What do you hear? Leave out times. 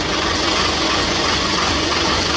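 Safari vehicle's engine idling steadily, with a low, even throb.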